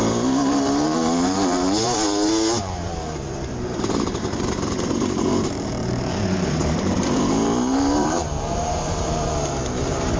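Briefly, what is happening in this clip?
Suzuki RM250 two-stroke single-cylinder motocross engine, heard from a camera on the bike, revving up and down over and over as the throttle is opened and closed.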